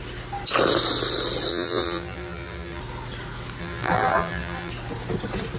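Aerosol can of whipped cream spraying. A sharp start gives way to a steady hiss lasting about a second and a half, and there is a second short burst about four seconds in.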